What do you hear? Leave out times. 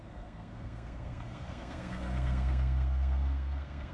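A car driving past on the street.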